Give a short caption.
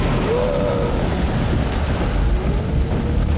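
Steady rush of a car driving through tropical-storm rain and wind: rain and gusts on the car and tyres on a flooded road, over a low rumble inside the cabin.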